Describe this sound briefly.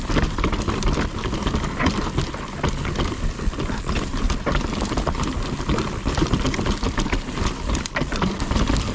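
Nukeproof Mega 290 mountain bike riding down a rough downhill trail: tyres rolling over dirt and the bike rattling and clattering over the bumps, under a steady rush of noise.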